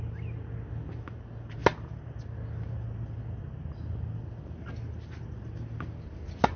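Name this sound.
tennis racket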